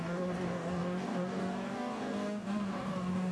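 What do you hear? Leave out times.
Citroën AX rally car's engine, heard from inside the cabin, pulling hard under full throttle.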